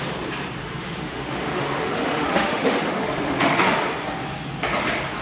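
Railway station ambience: a steady low hum with several sharp knocks and clatters.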